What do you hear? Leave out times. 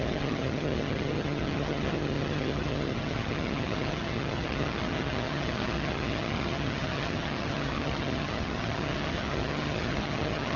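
Passenger ferry under way: a steady rush of churning wake water and wind on the microphone.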